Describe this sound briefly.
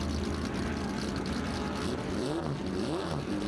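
Datsun 240Z race car's straight-six engine running loudly at a slow roll through the paddock.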